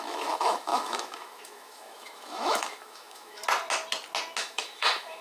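Crinkly plastic chip bag rustled by hand, then a quick run of about eight sharp clicks or taps, roughly four a second, near the end.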